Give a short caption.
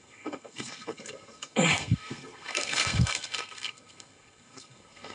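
Swamp water splashing and sloshing around a small boat and a half-submerged wire fish trap, in several short bursts with a few sharp knocks.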